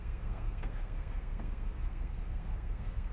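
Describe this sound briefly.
Steady low rumble of a bus's idling engine heard from inside its cabin, with a few faint splashes of hot water poured onto the floor.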